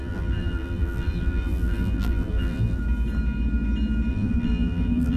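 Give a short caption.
Union Pacific diesel locomotive approaching under power: a deep rumble.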